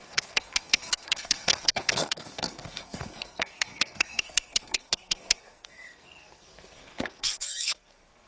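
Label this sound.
horse hooves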